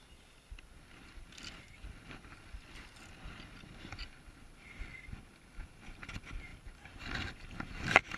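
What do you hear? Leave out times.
Close handling noise as a brown trout is held and unhooked by hand: rustling and rubbing near the microphone.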